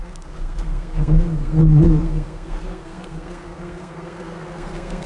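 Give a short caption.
A bee buzzing close by.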